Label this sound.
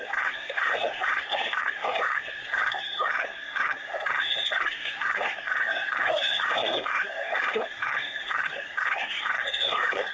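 frogs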